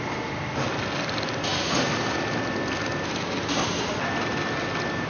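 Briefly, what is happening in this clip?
Steady whirring of workshop machinery, an industrial sewing machine stitching leather.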